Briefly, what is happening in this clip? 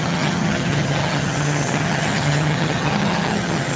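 Off-road 4x4 race vehicle engines revving hard.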